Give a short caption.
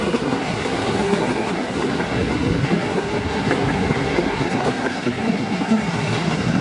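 Electric commuter trains running past on the double track.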